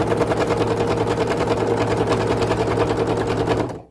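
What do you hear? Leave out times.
Domestic sewing machine running fast and steadily in free-motion stitching, the needle rattling at a constant rate.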